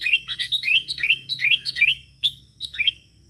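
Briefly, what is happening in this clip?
Sooty-headed bulbul calling.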